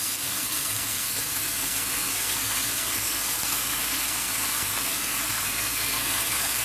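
Cubed pork sizzling steadily in hot oil in a frying pan as it starts to brown.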